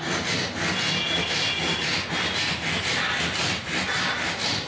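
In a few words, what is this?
rasping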